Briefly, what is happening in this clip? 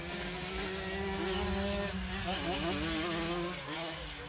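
Two-stroke single-cylinder Simson 60 cc racing mopeds revving hard on a motocross track. The engine pitch rises and falls as the bikes come through.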